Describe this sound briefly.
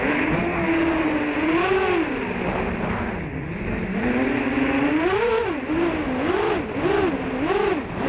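Onboard sound of a 7-inch FPV racing quadcopter, its four 2507 1500KV brushless motors and propellers on a 6S battery buzzing as heard by the GoPro mounted on the frame.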